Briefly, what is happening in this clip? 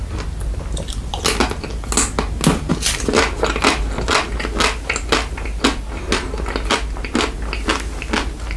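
Close-miked chewing of an ice cream bar. It starts with soft, quiet mouth sounds.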